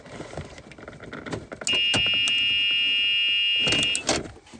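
Club Car DS golf cart reverse warning buzzer sounding one steady high tone for about two seconds as the forward/reverse selector is moved into reverse and back out. Sharp clicks from the selector and its micro switches come before and around the buzz.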